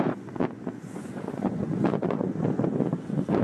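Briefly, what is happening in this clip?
Wind buffeting the microphone over the running engine of a motorcycle taxi as the bike rides through town.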